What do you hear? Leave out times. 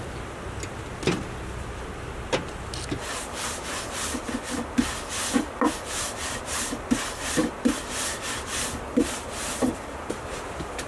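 A wooden rolling pin rolling out lavash dough on a floured wooden board: rubbing with irregular knocks of wood on wood.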